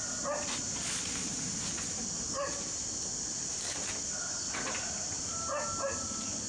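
A dog barking in short single barks, four in all, the last two in quick succession, over a steady high-pitched hiss.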